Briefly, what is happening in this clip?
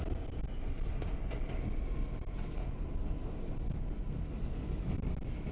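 Interior of an R179 subway car running at speed: a loud, steady rumble of wheels on the rails.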